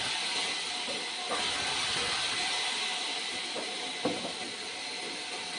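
Sawmill band saw running and ripping a pine slab lengthwise: a steady hissing cut, with a single knock about four seconds in.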